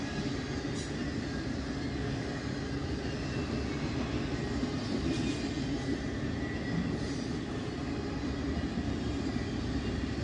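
Freight cars of an intermodal train, flatcars loaded with highway trailers, rolling past at speed: a steady rumble of steel wheels on the rails, with a faint high wheel squeal.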